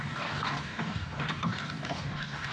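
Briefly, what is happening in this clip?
Water lapping against the hull of a small sailing dinghy under way, a faint steady wash with scattered small slaps.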